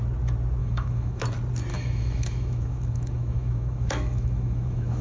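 Scattered small metallic clicks and taps of a screwdriver and fingers working on the unloader valve of a Husqvarna pressure washer pump as it is taken off, with one sharper click about three and a half seconds in.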